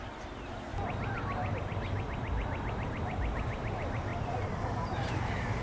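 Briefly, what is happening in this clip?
Outdoor ambience of birds calling.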